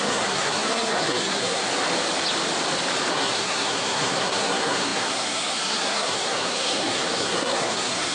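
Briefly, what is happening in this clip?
Steady rushing noise like running water, with a few faint, short high ticks scattered through it.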